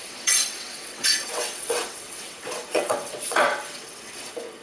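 Wooden spoon stirring chopped tomatoes in a nonstick pan: a run of separate scrapes and knocks against the pan, the loudest near the end.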